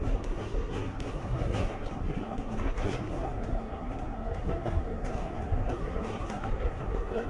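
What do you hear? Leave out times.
Konan Railway 7000-series electric car (ex-Tokyu 7000) heard from on board while running: a steady rumble with irregular clacks of the wheels over rail joints.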